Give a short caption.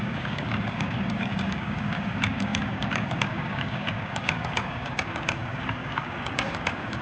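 O scale model tank cars rolling on two-rail track, their wheels making a quick, irregular clicking over a low, steady rumble of the rolling train.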